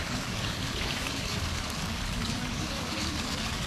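Lamb stew simmering and bubbling in a frying pan over a lit camping gas cartridge stove: a steady hiss with soft crackle and a low rumble underneath.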